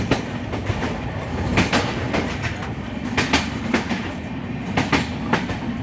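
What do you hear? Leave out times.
Train running on the line, its wheels clicking irregularly over rail joints above a steady low rumble.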